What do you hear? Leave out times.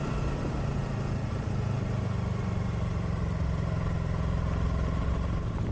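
Motorcycle engine running at road speed as heard from a camera mounted on the bike, its pitch rising and falling a few times with the throttle over road and wind noise.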